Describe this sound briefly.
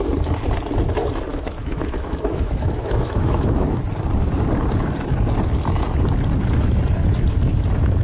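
Mountain bike ridden down a rocky trail: steady wind noise on the microphone, tyres crunching over loose rock, and the bike rattling and clattering throughout.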